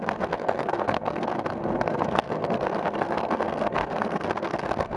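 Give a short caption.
Skateboard wheels rolling over a concrete garage floor: a steady, loud rumble.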